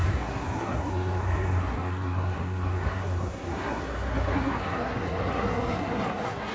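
Military jet aircraft flying over in formation: a loud, steady jet engine roar with a deep rumble underneath that eases after about five seconds.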